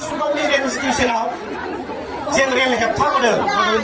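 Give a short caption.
A man speaking in Bodo, delivering a speech into podium microphones over a public address system.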